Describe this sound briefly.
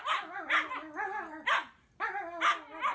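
Three-month-old Siberian husky puppy 'talking' back in a quick run of yowls and barky cries whose pitch bends and wavers, ending in a longer call that falls in pitch: the husky's protest at being pestered.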